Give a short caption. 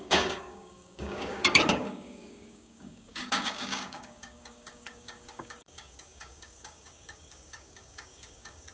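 Metal clanks as an old toaster oven is loaded and its door shut.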